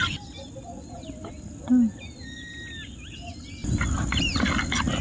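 Small birds chirping over a steady high insect drone, with a few short clicks in the last second and a half.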